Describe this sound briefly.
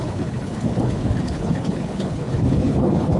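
Thunder rumbling.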